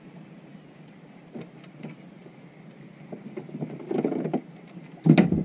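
Handling noises in a small boat: a couple of light knocks, then a stretch of rustling and clatter, and a loud thump about five seconds in.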